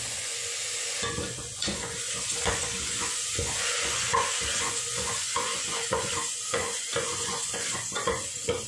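Rinsed rice sizzling in hot ghee with roasted moong dal and coconut in a pressure cooker, while a spatula stirs and scrapes the pot with many short strokes.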